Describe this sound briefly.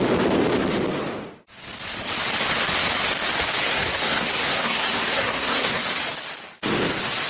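Consumer fireworks crackling and hissing densely as fountains and batteries burn, broken off abruptly by cuts several times.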